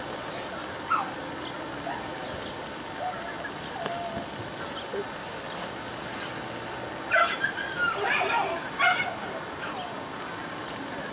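Border collie giving a short whine about a second in, then a quick burst of sharp, high yipping barks about seven to nine seconds in.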